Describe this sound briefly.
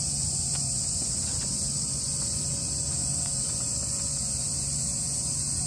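Steady high-pitched chorus of insects such as crickets, running without a break.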